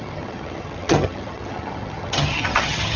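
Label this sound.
car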